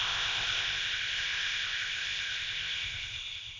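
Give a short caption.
Massey Ferguson 185 tractor running with its tiller working the soil, a steady mechanical clatter over a low engine hum.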